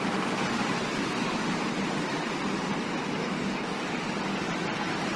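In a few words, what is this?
ambulance engine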